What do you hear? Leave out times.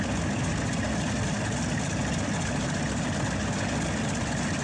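Grumman C-1A Trader's two Wright R-1820 nine-cylinder radial engines running at idle, propellers turning. Loud and steady, with a fast, even beat low down.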